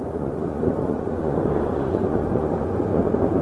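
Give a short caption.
Motorcycle riding along at road speed, heard from a camera mounted on the bike: steady engine and road rumble mixed with wind rushing over the microphone.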